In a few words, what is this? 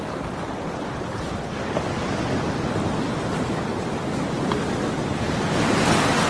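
sea waves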